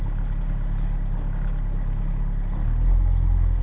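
Small motorboat's engine running with a steady low drone, which grows louder about three seconds in.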